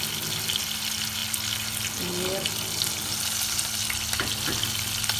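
Beef steak frying in hot butter in a nonstick pot: a steady sizzling hiss with scattered small crackles.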